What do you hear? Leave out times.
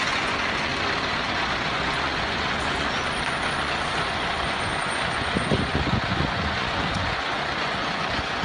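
Diesel engines of Scania tractor units running as they drive slowly past one after another.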